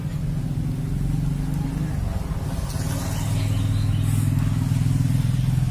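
A low engine hum, growing louder about three seconds in and easing off near the end.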